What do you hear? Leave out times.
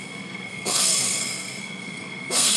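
Small stainless-steel electric blade coffee grinder running empty: two short pulses of the motor.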